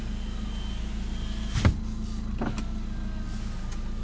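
Power window motor lowering a car's front door glass after a one-touch press of the switch, over the steady low hum of the idling turbo-diesel, with a sharp click about two seconds in.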